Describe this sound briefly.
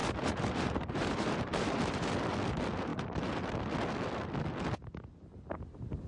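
Strong gusty squall wind from a hurricane's outer band buffeting the microphone, with surf breaking underneath. The gusts let up in a few brief lulls.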